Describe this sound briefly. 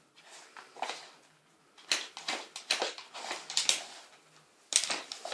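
Blocks of a Nina Ottosson wooden dog puzzle board clacking and sliding as a Cardigan Welsh Corgi pushes them with its nose, in irregular runs of quick clicks with short pauses between them.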